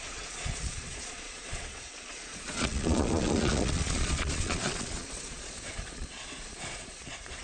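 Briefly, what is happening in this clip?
Mountain bike riding down a wet, leaf-covered dirt trail: tyres rolling over leaves and ground, the bike rattling and clicking over bumps, and wind rumbling on the microphone. It comes in louder and quieter stretches as the speed changes.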